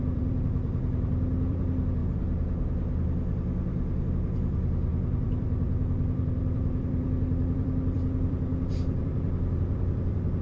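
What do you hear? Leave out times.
Scania 590S truck's 13-litre inline-six diesel engine running steadily while driving, heard from inside the cab as a low drone mixed with tyre and road noise.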